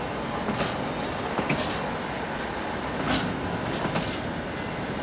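Freight train grain hopper wagons rolling past close by: a steady rumble of wheels on rail, broken by sharp clacks, several in quick pairs, as the wheels cross rail joints.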